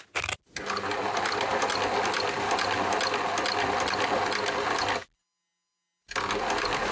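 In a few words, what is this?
pen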